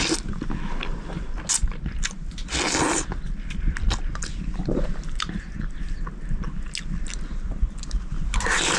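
Close-up crunching and chewing of food, with scattered small crackles and three louder crunchy bursts: at the start, about two and a half seconds in, and near the end.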